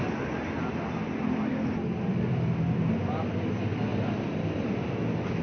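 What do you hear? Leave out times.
Road traffic on a busy multi-lane street.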